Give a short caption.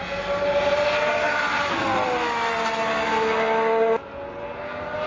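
Alfa Romeo C39 Formula 1 car's 1.6-litre turbocharged V6 hybrid engine running at speed, its pitch rising and falling as the car accelerates and slows through corners.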